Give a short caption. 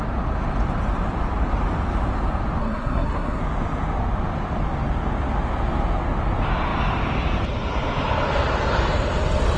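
Jet engines of a Spirit Airlines Airbus A320-family airliner on final approach, passing low overhead.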